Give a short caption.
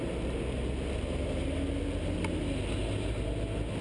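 Steady low rush of wind over a helmet-mounted action camera on a moving bicycle, mixed with the engines of cars passing in road traffic.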